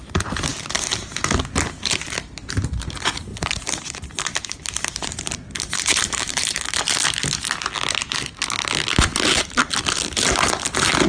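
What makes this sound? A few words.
card wrapper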